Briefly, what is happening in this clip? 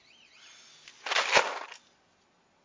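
Metal hand tools clinking and clicking as a socket, extension and wrench are handled on the side-step bolts.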